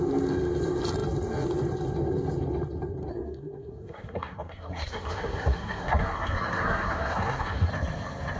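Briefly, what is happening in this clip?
Water spraying and splashing inside a Bosch dishwasher during its rinse, heard from inside the tub, over a steady low hum from the wash pump.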